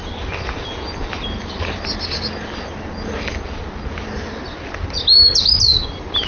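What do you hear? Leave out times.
Small songbirds calling and singing.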